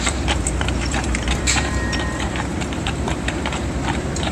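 Hooves of two draft horses driven in tandem, clip-clopping on pavement as they pull a buggy: quick, irregular hoofbeats, a few a second.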